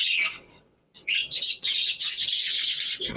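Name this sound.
budgerigar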